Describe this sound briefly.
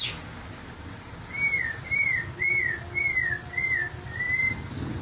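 White-rumped shama singing.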